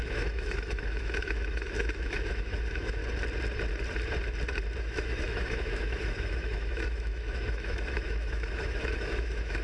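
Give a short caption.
A 360 sprint car's V8 engine running hard under racing load, heard loud and steady from an in-car camera in the open cockpit.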